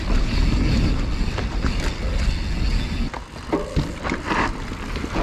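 Mountain bike running downhill on a dirt and dry-leaf forest trail: steady wind rush on the microphone with tyre noise from the ground. About three seconds in this gives way to a run of clicks, rattles and short scrapes from the bike over rougher ground.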